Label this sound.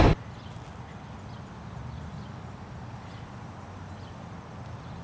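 door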